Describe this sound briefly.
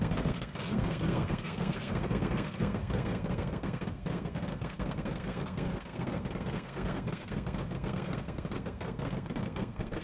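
Kerala vedikkettu fireworks: a dense, unbroken barrage of firecracker and shell bursts, the bangs so close together that they run into one continuous loud crackle.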